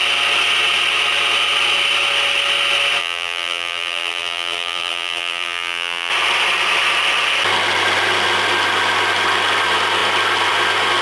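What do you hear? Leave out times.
Motor-driven steel shaft in pillow-block bearings, spinning steadily.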